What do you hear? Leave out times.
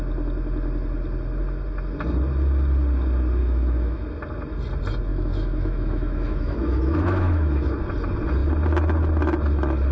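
Junior banger race car engine running hard under load, a continuous low drone.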